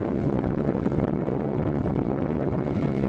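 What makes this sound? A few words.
car horn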